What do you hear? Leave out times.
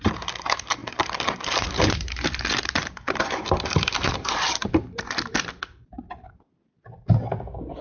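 A cardboard trading-card blaster box being torn open and its foil card packs crinkling and rustling as they are pulled out and stacked, with a few sharper tearing strokes.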